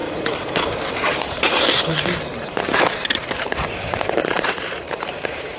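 Ice skate blades scraping and clicking on natural river ice as a skater pushes off and skates away. It is a quick run of sharp strokes and scrapes, loudest from about one and a half to four and a half seconds in.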